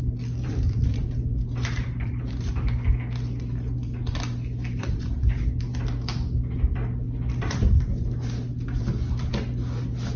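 Tape being pulled and torn in short strips, with the plastic IV bag and its tubing crinkling as they are handled, in a series of irregular scratchy rustles. A low thump comes about seven and a half seconds in, over a low steady hum.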